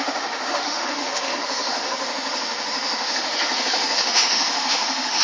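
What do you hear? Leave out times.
An engine running steadily with a fast, even pulse, with short high chirps and scattered clicks over it.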